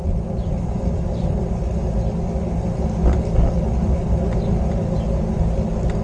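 Steady low rumble of a vehicle rolling along a road, with a few small knocks from bumps in the pavement.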